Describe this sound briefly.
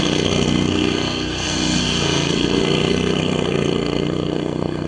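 Max 6x6 amphibious ATV engine running as the machine drives across ice, fading as it moves off into the distance. It grows louder again.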